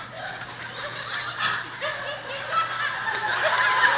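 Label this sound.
audience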